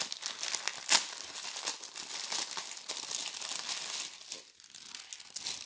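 Clear plastic packaging crinkling and crackling as it is handled, with a sharper crackle about a second in, dying down near the end.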